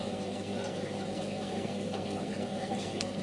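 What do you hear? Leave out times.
Aquarium equipment running: a steady electrical hum with water trickling and dripping.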